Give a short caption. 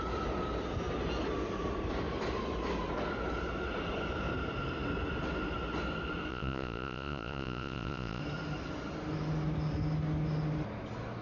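New York City subway trains in a station.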